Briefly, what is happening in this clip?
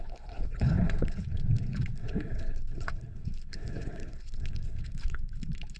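Underwater sound of a diver swimming with a speargun: steady water noise with scattered sharp knocks and clicks.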